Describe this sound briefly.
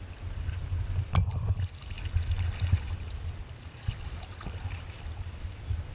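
A kayak moving through choppy water: water splashing and slapping against the hull over a low, steady rumble.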